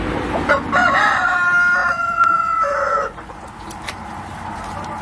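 A rooster crows once, a single call of about two and a half seconds starting near the first second.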